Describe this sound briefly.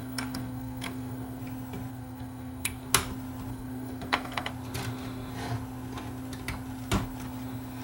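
Small irregular clicks and taps of plastic wiring connectors being pushed onto their sockets in a cassette deck's chassis.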